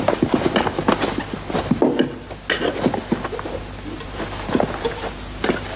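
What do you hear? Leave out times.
Scattered light knocks and clinks of tableware and people moving about in a room.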